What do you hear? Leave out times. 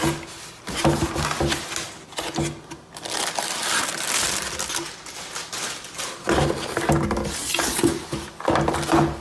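A cardboard shipping box being opened and unpacked by hand: bursts of cardboard and packaging rustling and scraping.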